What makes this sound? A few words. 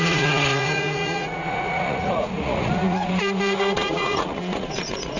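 air horn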